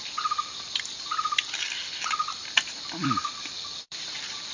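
Insects, crickets by the sound, chirping in short trills about once a second over a steady high insect hiss. A few sharp clicks come through, and about three seconds in there is a short low sound falling in pitch.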